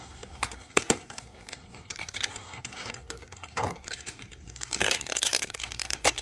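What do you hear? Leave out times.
Foil wrapper of a trading-card pack torn open and crinkled by hand: dense crackling and ripping.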